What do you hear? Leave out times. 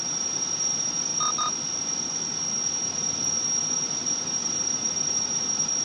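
Steady road and engine noise inside the cabin of a moving car.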